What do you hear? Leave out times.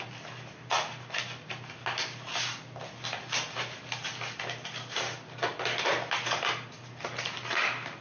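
Chair assembly hardware being rummaged through by hand: a run of small clicks, rattles and rustles from packaging and small metal parts.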